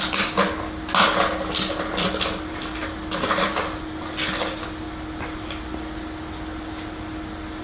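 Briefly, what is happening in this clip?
A small dog nosing and pushing a plastic water bottle around to shake treats out of it.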